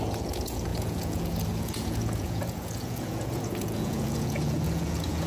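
An egg frying in oil in a pan: a steady sizzle with a few sharp pops of spattering oil.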